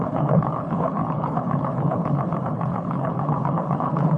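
Steady rushing, rumbling noise of a bicycle ride in heavy rain, wind, rain and wet-road noise on a bike-mounted camera, played back sped up so that it runs together into an engine-like drone.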